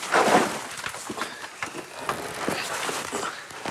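Handling noise as a heavy old wooden table is lifted and shifted out of storage: a steady rustling noise with a few faint knocks.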